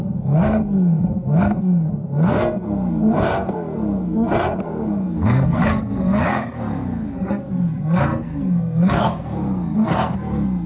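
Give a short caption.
Chevrolet Corvette C8 Stingray's 6.2-litre V8 revved in quick blips while parked, through a Kinney's aftermarket performance exhaust.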